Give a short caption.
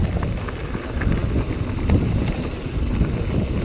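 Wind buffeting the microphone of a handlebar-mounted camera as a YT Jeffsy mountain bike rolls along a dirt woodland trail, with steady tyre rumble and frequent short rattles and knocks from the bike over bumps and roots.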